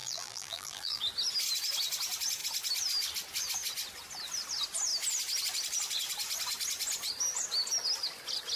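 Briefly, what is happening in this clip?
White-rumped shama singing.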